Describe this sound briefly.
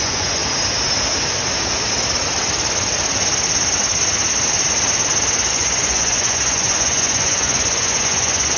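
Small waterfall pouring over rocks into a stream pool.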